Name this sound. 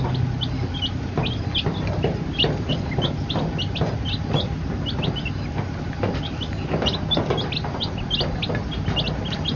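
chicks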